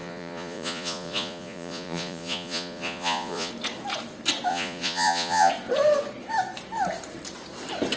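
Puppies nursing from their standing mother: a run of about a dozen short, high whimpers and squeals from about three to seven seconds in, over steady clicking and smacking from the suckling.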